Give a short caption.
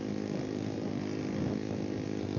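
Walk-behind gas lawn mower engine running steadily while mowing tall grass, heard faintly.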